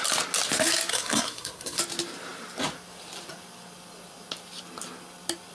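Plastic clicks and knocks from a plastic sports bottle being handled and its valve cap unscrewed over a plastic sheet, busiest in the first three seconds, then a few faint taps. A faint steady hum runs underneath.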